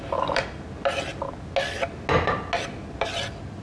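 Knife scraping and tapping on a cutting board: about seven short scrapes and knocks at uneven spacing, as chopped garlic and onion are pushed off the board into the pan.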